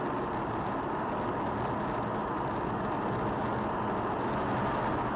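Steady engine and road noise of a moving car, a constant hiss-like rumble with no impacts.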